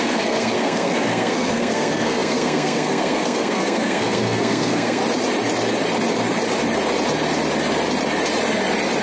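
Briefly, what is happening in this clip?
Ranchi Rajdhani Express coaches passing at speed close by: a loud, steady rush of wheels running on the rails.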